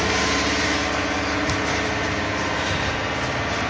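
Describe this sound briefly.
An engine or machine running steadily at a constant speed.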